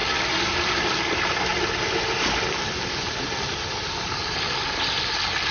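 Steady, splashy rush of garden-hose water swirling inside a five-gallon game bird washer bucket and spilling over its rim onto a plastic trough.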